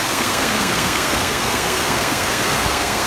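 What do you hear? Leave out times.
Steady rush of flowing water, an even hiss that holds without a break.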